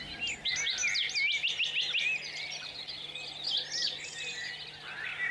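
Songbirds singing and chirping, with a quick run of sweeping notes about half a second in, over a faint steady low hum.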